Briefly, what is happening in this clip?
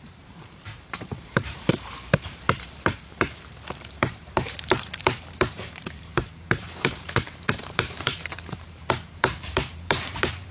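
Machete chopping a wooden branch.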